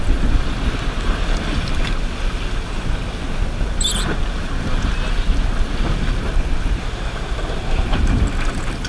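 Steady low rumble of a 125-foot party boat's engines, with water washing along the hull. A brief high chirp comes about four seconds in.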